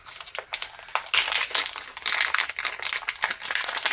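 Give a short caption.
Small plastic packet crinkling and crackling as it is handled and pulled open by hand.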